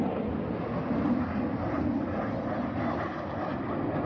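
Four jet fighters flying past low in close formation, their engines making a loud, steady, rushing jet roar.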